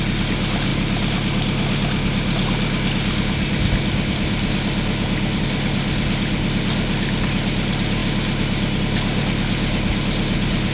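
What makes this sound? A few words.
boat engine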